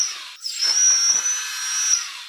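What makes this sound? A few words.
ball blaster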